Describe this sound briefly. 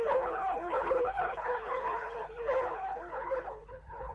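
A pack of hunting hounds baying and howling together, many voices overlapping, in full cry on a wild boar's trail.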